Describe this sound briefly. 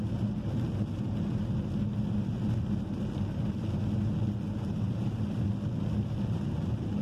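Steady car-interior noise while driving in heavy rain: a low drone of engine and tyres on the wet road with an even hiss of water over it.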